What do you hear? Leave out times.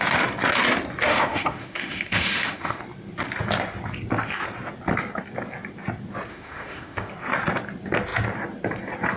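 Cardboard box and its packaging being handled.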